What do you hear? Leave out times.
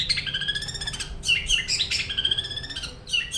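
Long-tailed shrike (cendet) singing without pause in a rapid, very sharp chatter of chirps and clicks, mimicking the squabbling calls of fighting tree sparrows, likened to the sound of a sewing machine.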